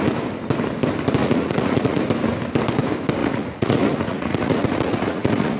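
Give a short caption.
Fireworks display: aerial shells bursting in a dense, continuous barrage of overlapping bangs, with hardly a gap.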